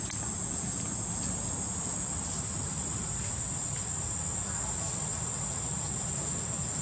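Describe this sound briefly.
Steady, high-pitched drone of insects calling without a break.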